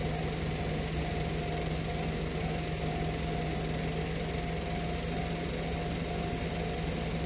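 Steady, unchanging hum of an idling vehicle engine over even street noise.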